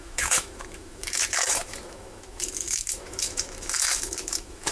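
Dry outer skin being peeled off halved onions by hand: a series of short, irregular papery rustles and tears.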